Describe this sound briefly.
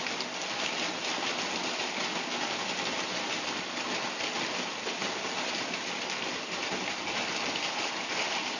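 Heavy monsoon rain coming down hard as a steady, even hiss, with runoff pouring off the roof edge.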